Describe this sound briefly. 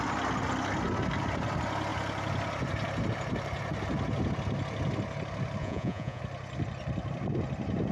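Small tractor's diesel engine running steadily while pulling a seed drill.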